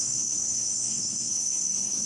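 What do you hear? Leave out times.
Toilet paper rewinding machine running with a high-pitched motor whine.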